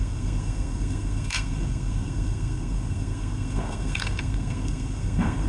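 Handling noise from a Bostik hot glue gun laying glue onto a wooden coffee stirrer: a sharp click about one and a half seconds in and a quick pair of clicks a little after the middle, over a steady low hum.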